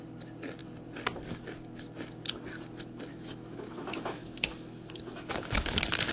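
Close-up chewing and crunching of Flamin' Hot Doritos tortilla chips, with scattered sharp crunches. About five and a half seconds in comes a denser burst of crinkling and rustling as a hand rummages in the foil chip bag.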